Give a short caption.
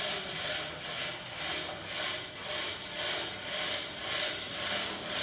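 Hand-chain hoist (chain block) being hauled hand over hand under the load of a steel bogie frame.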